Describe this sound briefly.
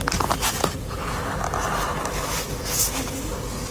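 Hands handling an Apple Watch band's cardboard packaging tray.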